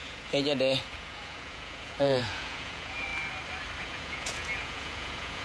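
Steady low hum of a passenger van's engine idling.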